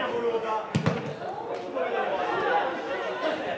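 Several voices calling out across an outdoor football pitch, with one sharp thud of a football being kicked about half a second in.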